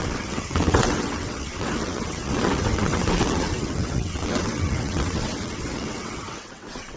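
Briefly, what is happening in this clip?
Mountain bike riding down a dirt trail: wind rushing over the camera microphone and tyres rolling over dirt and roots, with sharp knocks and clatters from the bike over bumps.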